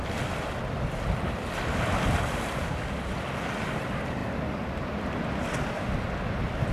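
Heavy sea waves breaking over a harbour breakwater: a continuous rush of surf that swells about two seconds in, with wind rumbling on the microphone underneath.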